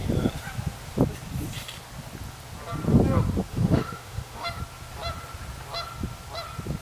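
Geese honking: a run of repeated honks, roughly one every half second, through the second half. Low rumbling bursts come at the start and again about halfway.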